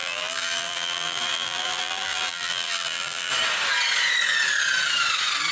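Handheld electric power saw cutting into a tree branch. Its motor starts suddenly and whines steadily over the rasp of the blade in the wood, with a few knocks. From about two-thirds of the way through, the whine falls in pitch as the motor slows.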